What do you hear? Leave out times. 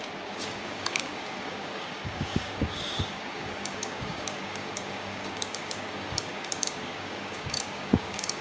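Scattered small clicks and a few light knocks from a metal spinning reel being handled and turned over in gloved hands, over a steady background hum.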